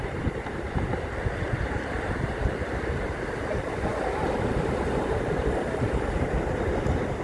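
Wind buffeting the microphone in a steady low rumble over the wash of breaking surf.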